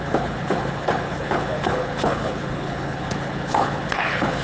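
A mallet tapping a wooden rocker rail into the grooves in the bottom of a Northern White Cedar log rocking chair: seven even taps, about three a second, then a pause and two more taps near the end.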